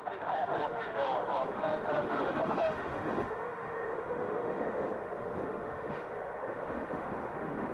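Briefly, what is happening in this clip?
Air band radio traffic over a scanner.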